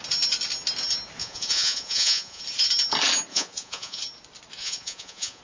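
Small metal parts clinking and rattling as a metal antenna bracket and its screws and hardware are handled, many short sharp clicks with a heavier scraping knock about three seconds in and a quick run of ticks near the end.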